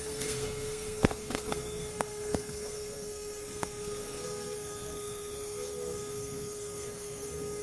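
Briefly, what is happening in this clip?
Small electric motor of a homemade LEGO-compatible monorail engine running along its geared track with a faint, steady whine.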